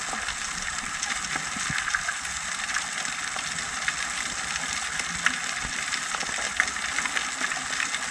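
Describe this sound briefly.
Underwater ambience picked up by a camera below the surface: a steady hiss full of small scattered crackles and clicks.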